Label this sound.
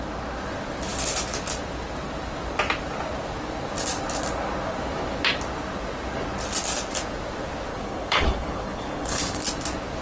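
go stones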